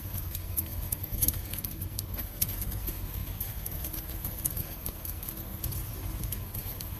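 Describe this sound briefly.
Corned beef and instant-noodle pancakes frying in oil in a nonstick pan, a steady crackling sizzle over a low hum. A silicone spatula scrapes and presses them.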